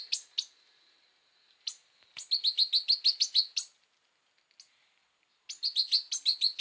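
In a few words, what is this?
goldfinch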